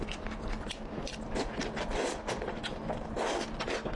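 Close-miked chewing and biting of food: a run of short, wet, crisp mouth clicks and crunches, with a longer, noisier burst about three and a half seconds in.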